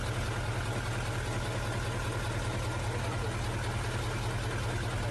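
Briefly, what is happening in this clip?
Hino F20C V8 diesel engine of a transit mixer idling close by, a steady low throb, while the truck's air tanks are being charged with air.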